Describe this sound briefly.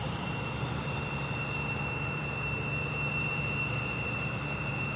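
New Holland Clayson combine harvester running as it moves off: a steady engine drone with a high, steady whine over it, growing slightly quieter as the machine pulls away.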